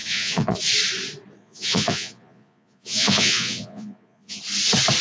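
Four short bursts of high hiss about a second apart, each with a pair of sharp clicks in it, with silence between.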